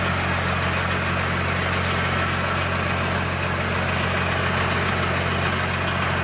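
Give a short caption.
A loader's engine running steadily at an even idle while its hydraulics slowly lift a strapped semi-truck radiator out of the engine bay.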